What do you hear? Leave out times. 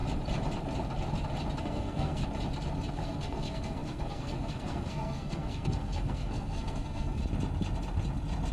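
Tractor towing a round baler, its engine and the baler running steadily as it drives away, the sound fading gradually.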